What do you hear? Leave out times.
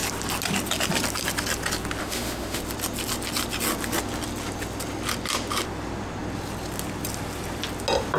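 Long knife sawing through a large bluefin tuna's skin and flesh.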